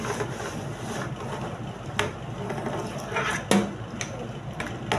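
Plastic snake cube puzzle being handled on a table: about five sharp, irregular clicks and clacks as its segments are moved and knock together, with a brief scraping rustle between them.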